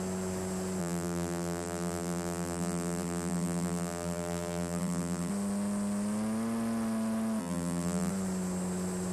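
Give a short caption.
Electric motor and propeller of a Beast 60E radio-controlled aerobatic plane in flight, heard from on board.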